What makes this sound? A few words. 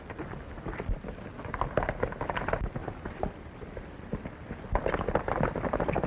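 thumps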